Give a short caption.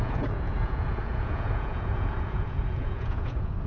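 Steady rumble of wind on a bicycle-mounted camera's microphone while riding, with city traffic.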